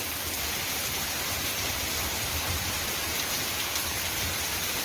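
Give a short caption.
Steady rain falling on a dirt street: an even, unbroken hiss of rain.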